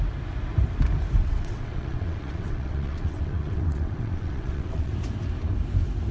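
Steady low rumble of a car driving on a wet road, tyre and engine noise heard from inside the cabin, with a few faint ticks.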